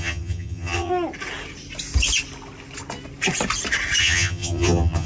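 Fishing line squeaking as it is pulled out through a gloved hand by a large hooked barramundi, with short falling squeaks about a second in and near the end. Scattered knocks and bursts of hiss come in between, and a heavy low thump comes near the end.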